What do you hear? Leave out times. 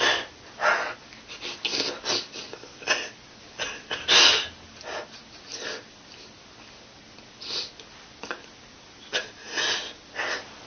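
A man breathing heavily in pain: noisy, wheezy breaths in and out.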